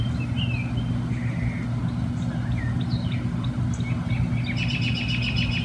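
Songbirds chirping in short, scattered calls, with a fast trill about four and a half seconds in lasting just over a second, over a steady low hum.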